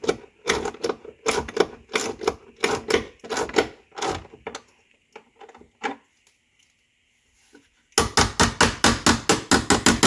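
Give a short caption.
Hand ratchet clicking as it turns a door striker bolt into a Lincoln Town Car's door pillar.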